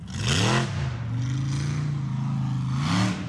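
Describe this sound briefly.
Off-road racing buggy's engine revving hard in repeated bursts, the pitch rising and falling with each throttle blip.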